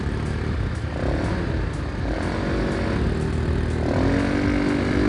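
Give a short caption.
ATV engines running.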